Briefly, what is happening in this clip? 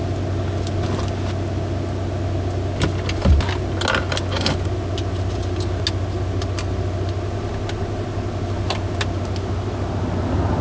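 Small clicks and rustles of dash cam cables and plastic packaging being handled, over a steady low hum.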